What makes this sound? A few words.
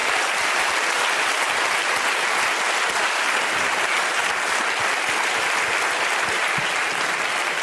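audience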